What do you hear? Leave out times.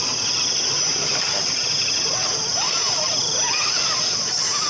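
Steady high-pitched insect drone.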